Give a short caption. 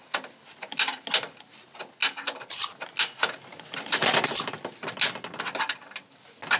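Irregular metallic clicks, clinks and rattles of steel parts being handled and fitted: ball bearings and nuts on the bolts of a homemade bending jig clamped in a bench vise, and a bicycle crank arm being mounted.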